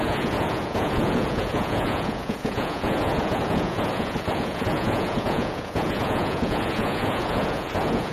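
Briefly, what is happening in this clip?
Dense barrage of consumer fireworks: rockets and firecrackers going off in rapid, continuous bangs and crackling.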